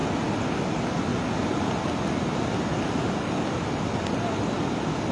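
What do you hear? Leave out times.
Steady rushing noise of a muddy river in flood, running high and carrying debris, its water still rising after what is taken to be a cloudburst upstream.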